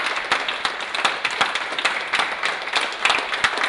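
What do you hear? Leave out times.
Audience applauding.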